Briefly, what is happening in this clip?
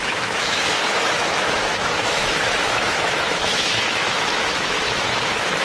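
Pork ribs deep-frying in a wok of hot oil.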